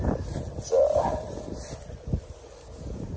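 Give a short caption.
Wind noise on the microphone, low and fairly quiet.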